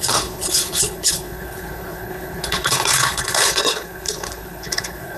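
Metal scraper prying a large resin print off a 3D printer's metal build plate: scraping, with sharp clicks and snaps as the resin supports pop loose, in bursts about half a second in and again around two and a half to three and a half seconds in. A faint steady hum underneath.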